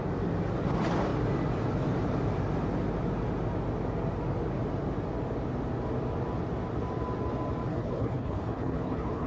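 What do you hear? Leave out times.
CP 1557, an MLW MX620 diesel locomotive, its ALCO 251 V12 engine idling steadily.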